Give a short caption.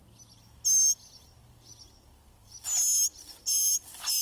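Mockingbirds at the nest calling.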